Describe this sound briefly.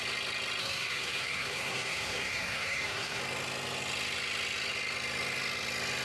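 DeWalt scroll saw running steadily, its blade cutting through a wooden puzzle blank as it is fed along curved lines; a steady motor hum under a rasping cutting noise that swells slightly as the feed changes.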